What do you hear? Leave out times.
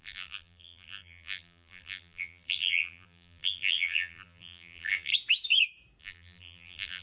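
Red-whiskered bulbul calling.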